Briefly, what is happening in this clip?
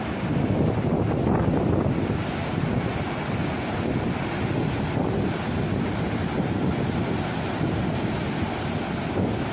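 Waterfall in heavy flow after typhoon rain: a steady, loud rush of falling water.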